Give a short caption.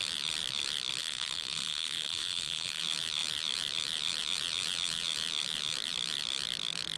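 Fly reel's click-and-pawl check ratcheting in a fast, steady buzz as line runs through it while a hooked fish is played.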